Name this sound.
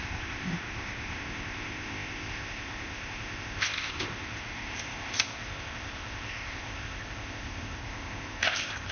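ice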